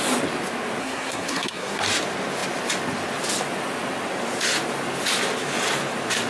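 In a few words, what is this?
keyboard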